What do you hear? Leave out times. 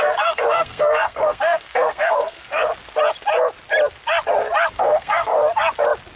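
Two beagles baying while trailing a rabbit's scent line.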